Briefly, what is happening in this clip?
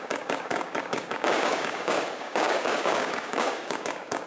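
Nico 'Free the Beast' 144-shot firework compound cake with 25 mm tubes firing: a rapid, dense stream of launch thumps and bursts popping and crackling overhead, broken by a few short lulls between sequences.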